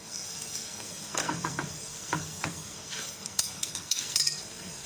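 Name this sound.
metal tools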